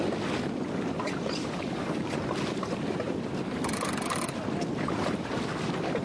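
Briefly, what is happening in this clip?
Wind buffeting the microphone over water splashing and lapping against the hull of a small sailing boat under way: a steady rushing noise with small irregular splashes.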